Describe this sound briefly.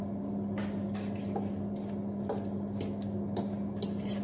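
A utensil clinking and scraping against a ceramic bowl while a chopped cauliflower and egg mixture is stirred, in irregular sharp clinks. A steady low hum runs underneath.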